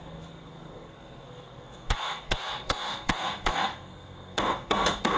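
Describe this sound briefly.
Parts of a Toyota U250E automatic transaxle and hand tools being handled on a shop workbench: scattered clunks, knocks and scraping.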